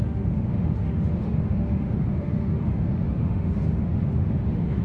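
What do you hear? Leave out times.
Steady low drone of a jet airliner in flight, heard from inside the passenger cabin: engine and airflow noise, even throughout with no changes.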